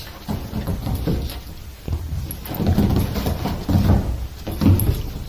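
Toy poodle's paws scrabbling and thudding on a leather sofa cushion as she spins around, in irregular soft scuffles with several heavier thumps in the second half.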